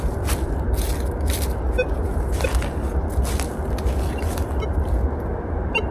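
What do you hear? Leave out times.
Metal detector sweeping the forest floor.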